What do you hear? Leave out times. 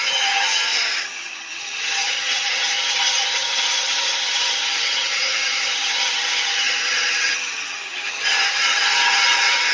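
A quick series of sharp taps.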